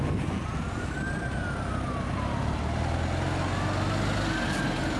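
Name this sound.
siren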